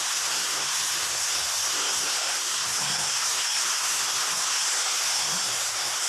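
Small waterfall spilling in thin streams down a rock face, a steady rushing hiss of falling and splashing water.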